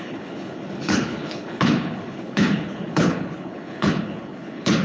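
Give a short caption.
A basketball dribbled on a wooden plank floor, echoing in a large barn loft.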